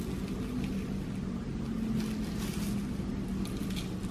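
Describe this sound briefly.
Real coal granules sprinkled from a plastic bag, pattering lightly onto glued card, with the bag rustling in the hand.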